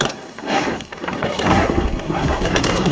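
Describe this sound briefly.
Dirt bike being ridden.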